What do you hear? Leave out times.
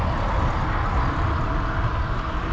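Wind buffeting the microphone of a camera riding along a cycle path, a steady low rumble.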